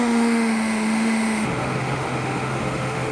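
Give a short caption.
Blender motor running while mixing cake batter.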